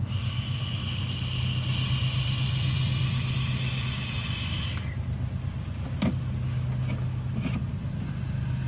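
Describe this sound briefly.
Air hissing out of a vacuum leak where the intake manifold bolts to the engine on a 2000 Saturn S-series, as vape smoke is blown into a disconnected vacuum line.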